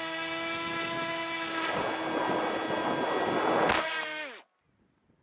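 Bixler RC plane's electric motor and propeller whining at a steady pitch when throttled up, with a sharp click about three and a half seconds in; the pitch then drops as it spins down and cuts off abruptly just before four and a half seconds in.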